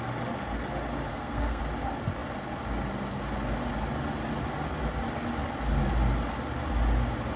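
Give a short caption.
Britânia electric table fan running on a newly fitted replacement blade, a steady whir with a faint motor hum, under an irregular low rumble.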